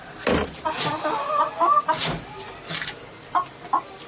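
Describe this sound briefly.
Giriraja hens clucking in short bursts, with clicks and rustles of eggs and a container being handled.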